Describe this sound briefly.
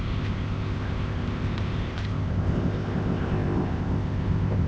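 City street traffic: a steady low rumble of passing cars and motorcycles, with indistinct voices nearby.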